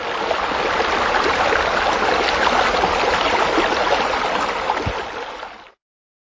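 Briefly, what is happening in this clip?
Running, splashing water.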